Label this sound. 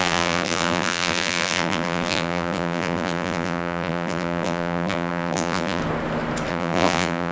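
plastic bag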